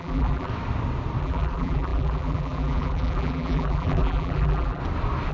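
Steady low rumble and hiss of an automated people-mover car running along its guideway, heard inside the car, swelling slightly about three and a half seconds in.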